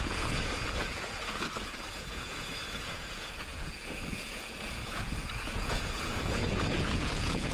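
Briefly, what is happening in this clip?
Wind rushing over a helmet or handlebar camera microphone, with the rolling and rattling of a mountain bike over dry dirt and rock and scattered sharp knocks from bumps.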